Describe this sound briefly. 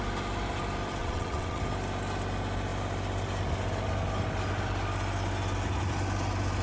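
The cable puller's 35 hp Yanmar diesel engine idling steadily.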